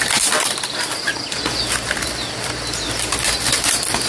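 Dry split-bamboo strips rustling and clicking against each other as they are threaded by hand into a woven mat, with a burst of clicks just after the start and another near the end, quieter in between.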